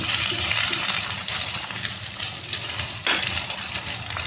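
Chicken pieces and browned onions sizzling in a nonstick frying pan while a spatula stirs and scrapes them, the chicken just starting to brown. One sharp knock about three seconds in.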